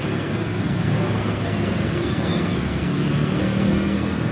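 Steady road traffic noise from vehicles passing on a toll road, with a low engine hum underneath.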